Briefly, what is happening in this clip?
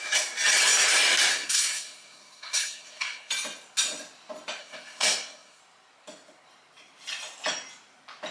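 Kitchenware clattering as dishes, plastic food containers and cutlery are handled and set down on a kitchen counter.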